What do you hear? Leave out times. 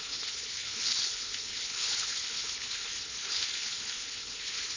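Onion, enoki and king oyster mushrooms sizzling in an oiled frying pan as they are stir-fried: a steady hissing sizzle that swells now and then as the food is turned.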